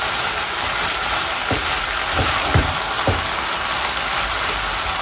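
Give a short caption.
Chicken, vegetables and noodles sizzling steadily in a nonstick frying pan as they are stir-fried with a wooden spatula, with scattered light knocks of the spatula against the pan.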